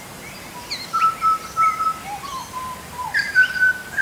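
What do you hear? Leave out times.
Grey butcherbird singing.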